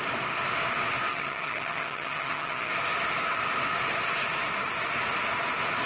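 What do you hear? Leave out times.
Kymco Agility City 125 scooter's single-cylinder four-stroke engine running steadily at a cruise of about 45 km/h, with steady wind and road noise.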